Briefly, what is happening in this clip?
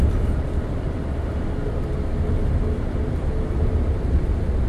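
Double-decker bus engine running under way, a heavy low rumble with a faint whine that comes and goes.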